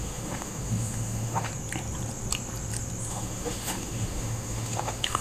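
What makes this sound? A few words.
fried pastry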